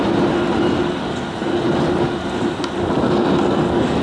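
EMD SD70ACe diesel-electric locomotive approaching with its diesel engine running, a steady low hum over rumbling noise.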